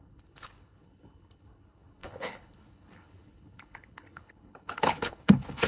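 Sparse small clicks and taps of skincare bottles being handled, then a run of loud clattering knocks about four and a half seconds in as empty bottles and their cardboard boxes are dropped into a plastic wastebin.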